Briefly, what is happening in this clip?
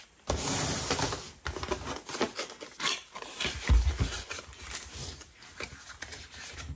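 Packaging being handled and opened: irregular crinkling, rustling and tearing of wrapping.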